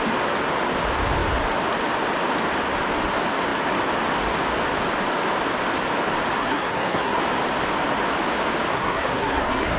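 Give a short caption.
Steady rush of the Salmon River's current flowing over its bed.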